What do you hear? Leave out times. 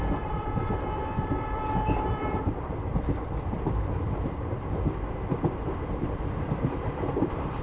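Diesel locomotive horn sounding two long blasts.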